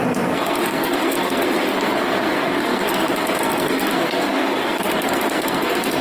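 Typing on a low-profile computer keyboard: rapid light key clicks in runs, thinning out in the middle and picking up again near the end, over a steady faint hiss.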